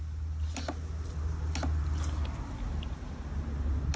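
Several sharp clicks and taps, scattered singly and in small clusters, over a steady low rumble.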